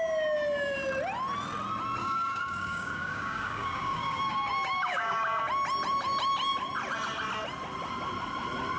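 Fire truck sirens passing. A wail falls in pitch, then climbs sharply about one and a half seconds in. It changes to a fast yelp while a second siren wails at the same time.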